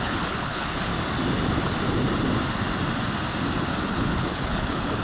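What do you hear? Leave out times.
Heavy rush of water pouring down a dam spillway, overlaid by wind buffeting the microphone.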